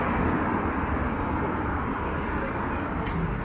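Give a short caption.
City street traffic noise.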